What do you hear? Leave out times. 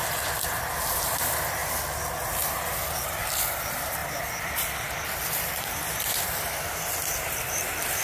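Weeds being pulled up by hand: scattered rustles and sharp clicks of plants being torn and handled, over a steady outdoor hum.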